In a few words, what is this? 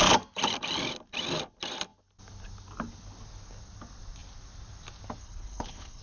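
cordless drill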